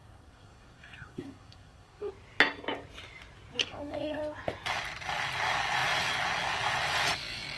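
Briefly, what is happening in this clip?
Bicycle drivetrain being cleaned by hand: scattered clicks and knocks of the chain and chainring.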